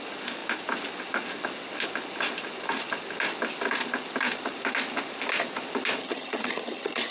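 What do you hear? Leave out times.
Screwdriver turning the mounting screws of a light switch in an electrical box.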